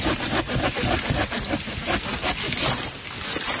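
Hand pruning saw cutting through a woody wild tobacco bush stem, a quick steady rhythm of back-and-forth strokes, several a second.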